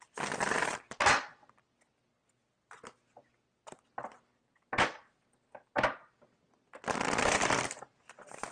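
A deck of tarot cards being shuffled: bursts of rapid flapping clicks from riffles of the cards, twice at the start and twice near the end, with a few single sharp snaps and light ticks in the quieter middle stretch.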